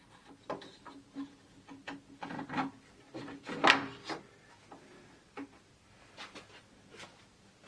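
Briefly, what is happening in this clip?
Wooden trunnion parts and a wooden sub-table being handled and seated on a bandsaw's wooden trunnion cradle: wood knocking and sliding against wood.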